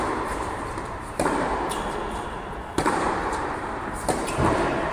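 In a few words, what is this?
tennis racquet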